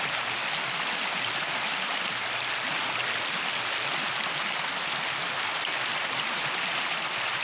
Garrison, NY, USA - Indian Brook
Sounds of water running.